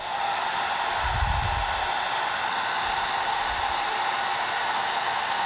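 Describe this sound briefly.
Hand-held hair dryer running steadily, its airflow rush carrying a constant motor whine, as it dries the glued napkin image of a decoupage piece.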